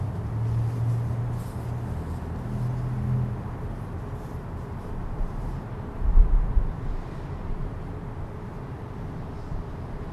N Cascade Ave, Colorado Springs, CO, USA - PreserveHillApril2018
Sitting on the preserve hill, nearby a sports practice, windy, dead cat used. The microphone is the ZoomH1.
26 April